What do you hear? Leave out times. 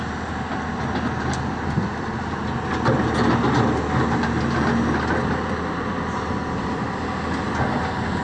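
A 20-ton hydraulic excavator's engine and hydraulics running steadily as it works a clamshell grab bucket in an open steel railway wagon, with a few sharp clanks and knocks through it.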